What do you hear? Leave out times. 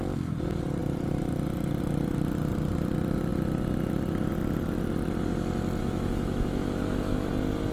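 Kawasaki KLX 250's single-cylinder four-stroke engine pulling the motorcycle along, its pitch climbing slowly as it accelerates.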